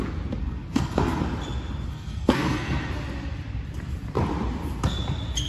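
A tennis rally on an indoor hard court: racket strikes and ball bounces, sharp hits every second or two, echoing in the large hall.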